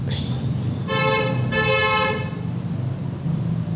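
A vehicle horn honking twice, two short toots each about half a second long, about a second in and again just after, with a steady low hum underneath.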